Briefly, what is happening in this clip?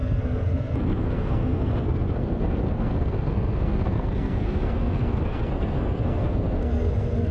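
A mini jet boat's 1053cc Yamaha four-stroke engine runs steadily at speed, driving the jet pump, over a constant rush of water and wind.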